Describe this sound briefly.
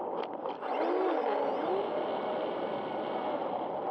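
Twin brushless motors (Lumenier 2206, 2350 kV) spinning 6x4 propellers, heard on board a foam RC plane with steady wind rush over the airframe.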